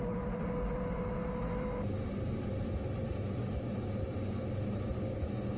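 Su-25 ground attack jet's engines heard from inside the cockpit in flight: a steady rushing noise with a constant whine. The tone and hiss shift slightly about one and a half seconds in.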